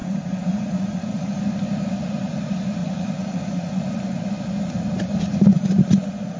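A fishing boat's engine running steadily at an even hum, with two sharp knocks about half a second apart near the six-second mark.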